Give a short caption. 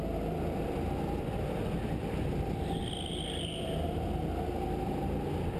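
Go-kart driven hard on a track, heard from the driver's seat.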